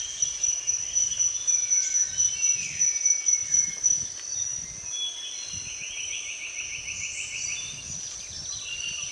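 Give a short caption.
Summer meadow insects stridulating: a steady high buzz with repeated pulsed chirping trills, over low, irregular thumps and rumble on the microphone.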